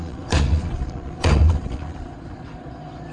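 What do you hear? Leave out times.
Kailash Blades kukri chopping through sisal rope into a wooden chopping stump.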